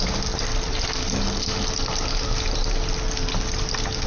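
Butter and butterscotch candies sizzling faintly in a pot over a low flame as the candies begin to melt, with scattered small crackles.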